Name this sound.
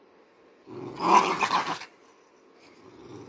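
dog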